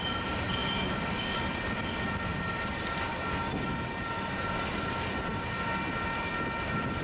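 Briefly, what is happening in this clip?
Double-stack container cars of a freight train rolling steadily past, their wheels squealing with several steady high tones.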